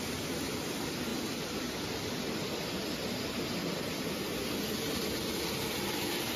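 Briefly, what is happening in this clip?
O-gauge Lionel toy trains running on three-rail tubular track: a steady rolling rumble of metal wheels and motors.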